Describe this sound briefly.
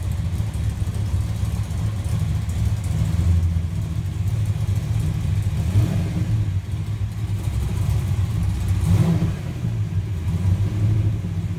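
Ford Fox-body Mustang's engine running at idle with an uneven low rumble from the exhaust, blipped a few times with short revs.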